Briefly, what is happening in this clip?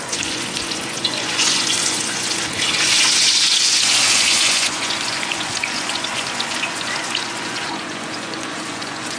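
Masala-coated banana slices sizzling as they go into hot oil in a wide metal pan.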